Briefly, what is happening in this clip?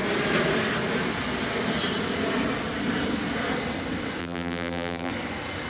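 Road traffic on a busy city street.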